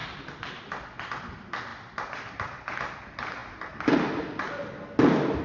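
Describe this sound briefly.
Spectators clapping between rallies: scattered claps that thin out.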